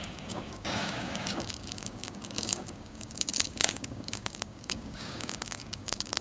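A plastic pry tool prying the ear cushion off a Beats Studio3 Wireless ear cup. It scrapes along the seam, with a rapid run of small clicks and crackles as the cushion's clips and adhesive come loose, densest in the middle.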